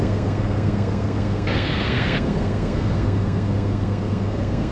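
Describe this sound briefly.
Steady drone of a Diamond DA62's twin turbodiesel engines and propellers in cruise flight.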